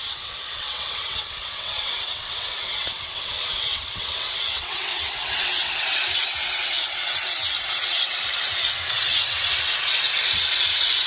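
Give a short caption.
Handheld electric angle grinder grinding the edges of steel knife blanks, its disc hissing against the metal.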